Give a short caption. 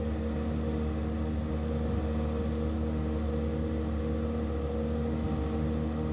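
BMW GT3 race car's twin-turbo engine warming up. It idles steadily.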